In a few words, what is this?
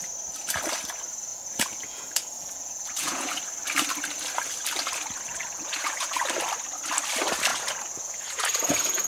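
water splashing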